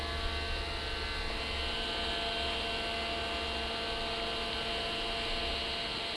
Beigan Township, Taiwan - Small reservoirs
Small reservoirs, next to the Water purification plant, Sound of the waves
馬祖列島 (Lienchiang), 福建省 (Fujian), Mainland - Taiwan Border, 13 October 2014